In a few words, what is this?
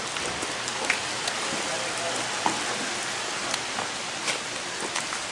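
door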